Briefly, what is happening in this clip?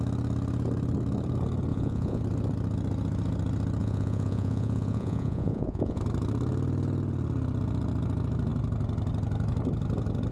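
Motorcycle engine running at low, near-idle revs during slow-speed riding. The revs rise and fall briefly several times as the throttle and clutch are worked.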